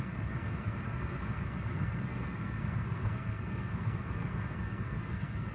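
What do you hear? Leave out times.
Steady in-cabin road noise from a car driving: a low hum of engine and tyres.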